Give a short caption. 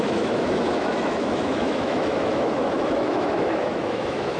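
Intermodal freight train's container-carrying well cars rolling steadily past, a continuous noise of steel wheels on the rails.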